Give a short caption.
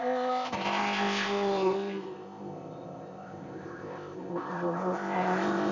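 Racing-car engines running and revving, their pitch rising and falling as they accelerate. The sound fades in from silence and swells several times.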